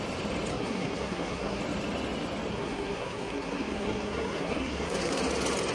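Dahlih DL-GH950 vertical and horizontal milling machine running, a steady mechanical hum. A deeper rumble joins about three and a half seconds in, with short bursts of high noise near the end.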